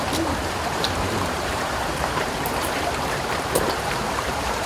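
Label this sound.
ambience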